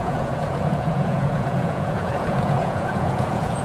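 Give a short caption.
7¼-inch gauge miniature train running steadily, hauled by a Class 47-style locomotive, with wheels rolling on the rails.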